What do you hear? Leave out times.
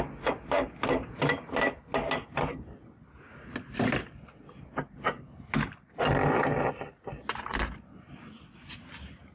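Hand-cranked metal meat grinder being taken apart.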